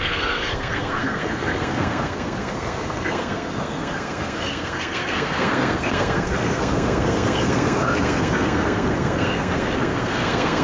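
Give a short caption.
Ocean waves and surf washing steadily, swelling and easing, with wind noise. Short high calls come through faintly now and then.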